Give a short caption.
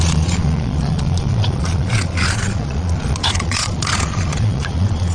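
Fillet knife slicing down the side of a red drum, with a few scattered short scrapes and crackles from the blade, over a steady low rumble.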